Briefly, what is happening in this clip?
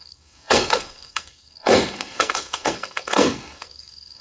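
Bamboo being chopped with a blade.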